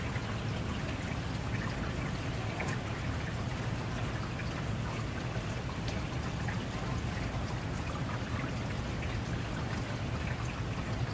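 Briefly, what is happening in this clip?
Steady rain falling, with a constant low hum beneath it.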